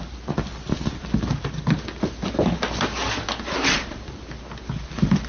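Young polydactyl kittens' paws scampering and thudding on a hardwood floor as they play: an irregular run of soft knocks and patters, busiest in the middle, with a brief rustle about three and a half seconds in.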